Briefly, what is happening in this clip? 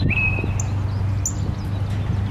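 Backyard songbirds calling: short chirps repeated in quick runs of three or four notes, with thin high falling whistles above them, over a low steady hum.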